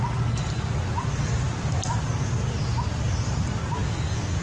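Outdoor ambience: a steady low rumble, with a faint short chirp repeating evenly about once a second, and a single sharp click about two seconds in.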